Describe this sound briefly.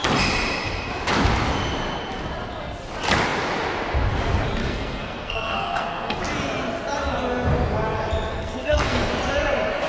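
Squash rally.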